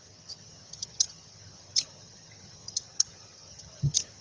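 Benchmade 940 Osborne folding knife's AXIS lock clicking as the blade is flicked open and snapped shut over and over: about ten sharp, high clicks at uneven spacing, with a duller knock near the end.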